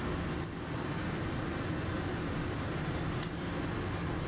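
Steady low rumble of a moving vehicle, with two brief clicks, one under a second in and one about three and a half seconds in.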